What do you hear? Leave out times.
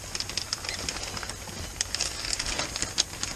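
Light knocks and clicks of plastic scrubber jars and their tubing being handled and set down on a wooden box top.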